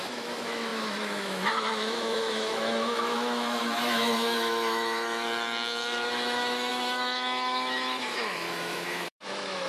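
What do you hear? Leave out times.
Hillclimb race car engines revving hard under acceleration, the pitch climbing and dropping back several times.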